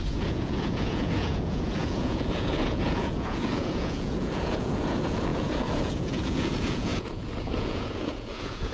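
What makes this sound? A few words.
wind noise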